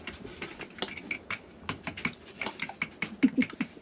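Eggs being beaten by hand in a ceramic bowl, the utensil clicking rapidly and evenly against the bowl, about six clicks a second.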